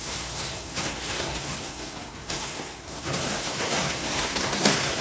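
Plastic shopping bag rustling and crinkling as a hand rummages inside it and pulls out a snack bag.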